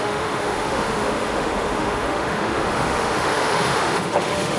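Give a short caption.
Traffic and road noise heard from inside a car driving on a wet city street.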